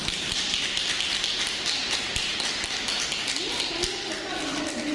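Audience applauding as a piece ends: dense clapping from many hands. A voice begins speaking over it a few seconds in.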